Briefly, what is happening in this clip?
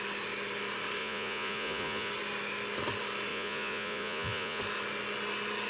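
Electric hand mixer running steadily, a motor whine with a few constant tones, its twin wire beaters whisking crepe batter in a stainless steel bowl.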